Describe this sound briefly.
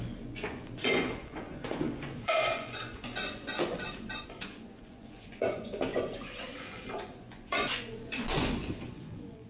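Steel kitchenware clattering: a stainless steel saucepan and steel ladle being handled and set on a gas stove, a string of knocks and clinks.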